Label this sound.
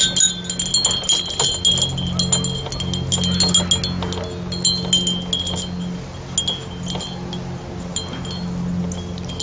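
wind chime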